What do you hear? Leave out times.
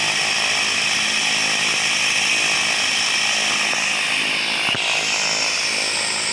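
A Cessna 208B Grand Caravan's PT6A turboprop engine is started on ground power and runs with a steady high turbine whine over propeller noise.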